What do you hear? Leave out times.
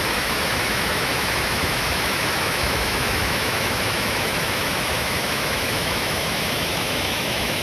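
Water rushing steadily down a small stepped stone weir on a mountain stream.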